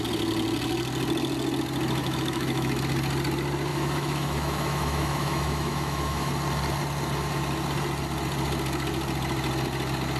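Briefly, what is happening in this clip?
Vermeer 630 stump grinder running steadily with its cutter wheel down in a stump.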